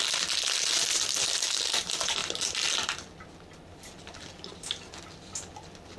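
Plastic snack-cake wrapper being torn open and crinkled by hand, a dense crackling for about three and a half seconds that then stops.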